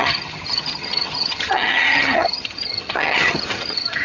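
Crickets chirping steadily, a high pulse about four times a second. A man's voice twice breaks in with short wordless sounds, the louder one about halfway through.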